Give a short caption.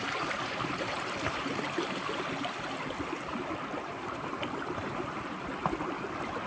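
Water pouring from a spout and running along a stone channel.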